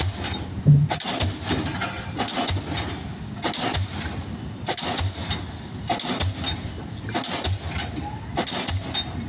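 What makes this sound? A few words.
pile hammer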